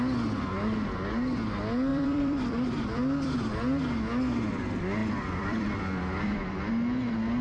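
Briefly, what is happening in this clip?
Ski-Doo turbocharged two-stroke snowmobile engine running hard under load in deep powder, its pitch rising and falling continuously as the throttle is worked.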